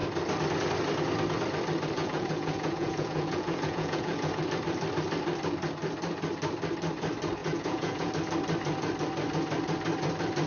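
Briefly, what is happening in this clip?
CNY computerised embroidery machine stitching out a design: the needle bar runs at a rapid, steady clatter while the embroidery arm moves the hoop.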